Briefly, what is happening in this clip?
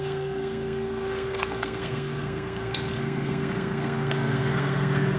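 Bacon-grease and flour roux sizzling faintly in a cast-iron skillet on low heat, with a few light clicks of a wire whisk against the pan, over a steady hum.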